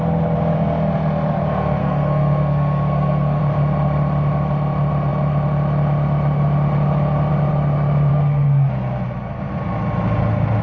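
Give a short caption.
Yamaha Tricity 300 three-wheeled scooter's single-cylinder engine running steadily under way, heard from the rider's seat.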